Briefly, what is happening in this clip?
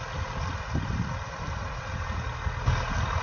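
Kubota M6040 tractor's diesel engine running steadily under load as it pulls a plough through dry, stony soil.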